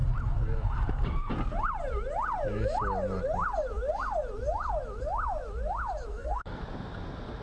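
Emergency vehicle siren in a fast rising-and-falling yelp, about one and a half cycles a second, over steady engine and road rumble. It cuts off abruptly about six seconds in, leaving only road noise.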